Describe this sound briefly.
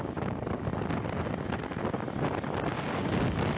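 Motorcycle engine running steadily under way, with wind rushing over the microphone.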